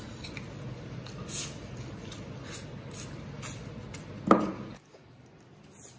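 Close-up mouth sounds of a person eating a braised chicken drumstick: chewing and sharp lip smacks about once a second, with one louder, brief sucking sound about four and a half seconds in.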